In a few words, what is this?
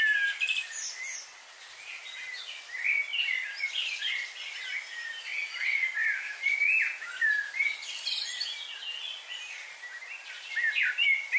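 bird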